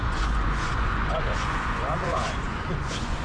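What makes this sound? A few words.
ambient noise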